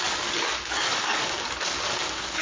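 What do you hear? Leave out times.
Dry Rice Chex cereal pouring from its plastic liner bag into a disposable aluminium foil roasting pan: a rushing patter of the pieces hitting the foil and each other.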